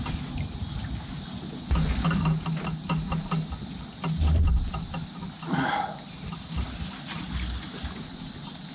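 Bare feet thumping on a boat's wooden plank deck and fishing gear knocking as a rod is lifted from its holder, with scattered light clicks; a dull thump about four seconds in is the loudest.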